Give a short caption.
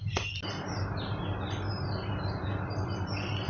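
A steady low hum with faint, scattered bird chirps in the background.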